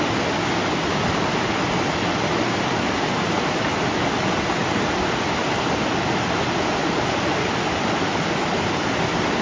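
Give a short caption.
Small waterfall cascading over rocks: a steady, unbroken rush of water.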